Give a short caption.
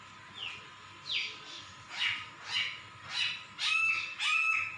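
Caged poksay (laughingthrush) calling.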